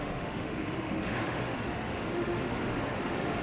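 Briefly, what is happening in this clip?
N700A Shinkansen train pulling out of the station and gathering speed: a steady rumble of wheels and running gear that slowly grows louder.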